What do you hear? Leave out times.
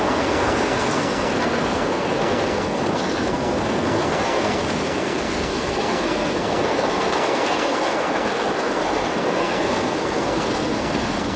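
CSX mixed freight train passing at speed.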